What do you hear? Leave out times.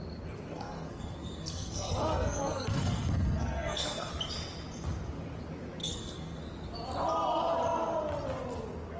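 Indoor volleyball rally: the ball is struck and hits the floor with sharp thumps that echo around the hall, among players' shouts and short high squeaks.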